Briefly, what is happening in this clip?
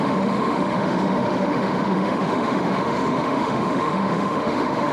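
Lockheed L-188 Electra's Allison 501 turboprop engines and propellers at takeoff power during the takeoff roll, heard from inside the cabin.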